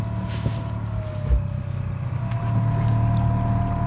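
A boat motor running steadily at low speed, a low hum with a thin whine above it. There is a single dull thump about one and a half seconds in.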